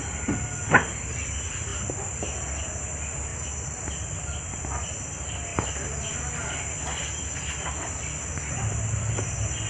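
Steady high-pitched insect drone, like crickets trilling, with a few sharp clicks and knocks from handling the wardrobe's wooden doors.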